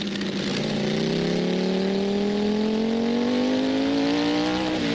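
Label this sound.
motorcycle engine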